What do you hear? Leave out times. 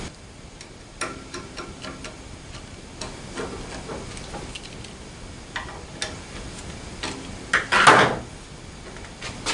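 Aluminium side plate and its hardware clinking and knocking against the aluminium extrusion frame and linear bearing blocks as the plate is fitted to the CNC router's X-axis.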